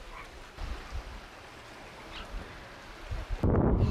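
Soft, steady wash of sea and wind. Near the end it switches abruptly to loud wind buffeting the microphone.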